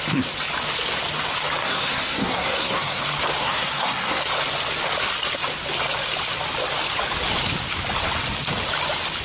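Shallow tsunami floodwater washing and splashing around people wading through it, a steady watery rush dotted with small splashes. A brief voice at the very start.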